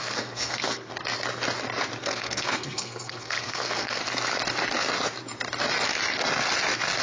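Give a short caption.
Wrapping paper and plastic treat packets crinkling and tearing as a small dog paws and noses into them.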